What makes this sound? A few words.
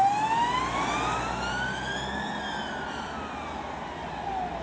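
police siren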